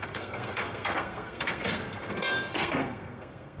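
A boat's bow anchor and its chain clinking and rattling in a run of irregular clicks and knocks as the anchor is drawn back up into the bow, with exhibition-hall chatter behind.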